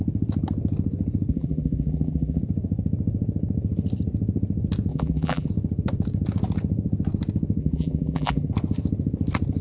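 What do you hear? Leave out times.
A steady low engine drone.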